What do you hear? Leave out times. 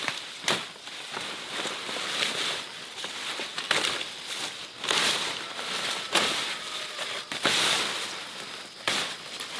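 Chit (broom grass) stalks and leaves rustling and crackling as they are handled and cut in a dense thicket, with frequent sharp snaps of stems.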